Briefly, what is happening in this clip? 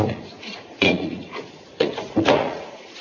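Wooden kitchen cupboard doors being opened and shut while someone rummages inside.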